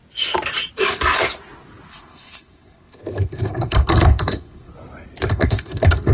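Thin metal pick scraping and clicking inside a drilled Ultion euro lock cylinder held in a vise, as it works the pins through the drill hole. The sound comes in irregular bursts of quick taps and scrapes, with a short pause about one and a half seconds in.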